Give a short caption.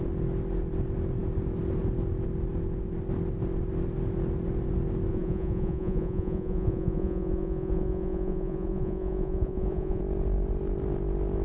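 CFMoto 400NK's parallel-twin engine running at highway speed, heard from the rider's seat.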